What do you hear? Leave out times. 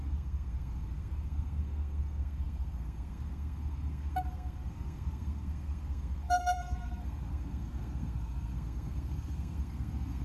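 KTMB Class 26 'Blue Tiger' diesel-electric locomotive running with a steady low engine rumble as it slowly pulls a cement tank train past. It sounds five short horn toots spread through.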